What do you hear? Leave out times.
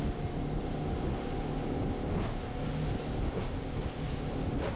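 Small boat's engine running steadily underway, with wind buffeting the microphone and occasional knocks of the hull on the chop.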